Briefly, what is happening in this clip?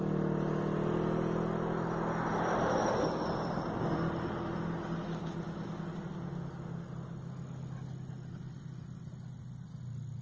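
A motor vehicle's engine approaching and passing along the road.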